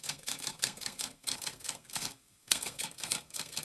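Typewriter typing: rapid, irregular keystrokes, with a short pause a little after two seconds in followed by a sharp strike.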